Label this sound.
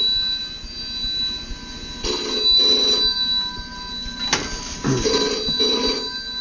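telephone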